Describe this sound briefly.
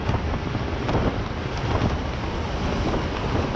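Heavy wind buffeting the microphone over a steady low rumble, as heard while travelling in an open moving vehicle.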